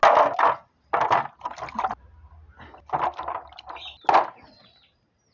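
Water splashing and sloshing in a steel basin as a freshly cleaned snakehead fish is washed by hand, in several short bursts with the loudest about half a second in.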